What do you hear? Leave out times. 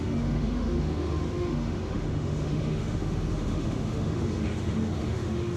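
LiAZ-5292.65 city bus driving, heard from inside the passenger cabin: a steady diesel engine drone with road and tyre noise, its pitch shifting slightly a few times.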